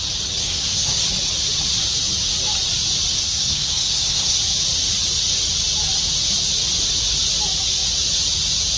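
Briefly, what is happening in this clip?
Steady high-pitched drone of a forest insect chorus.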